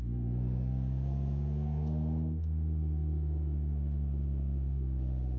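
Honda Civic Si's 2.4-litre four-cylinder running through a K-Tuned 3-inch catback exhaust while driving: the note rises under acceleration from about half a second in, drops at a gear change about two and a half seconds in, then pulls steadily again.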